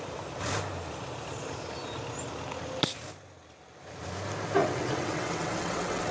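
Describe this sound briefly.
Diesel dump truck engines running and revving while the trucks back up and tip their loads of soil. The engine note rises and falls.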